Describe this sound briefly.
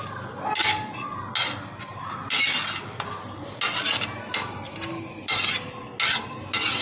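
Metal spoon and knife scraping and tapping sliced onions off a ceramic plate into a steel bowl.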